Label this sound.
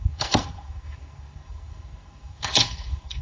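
arrow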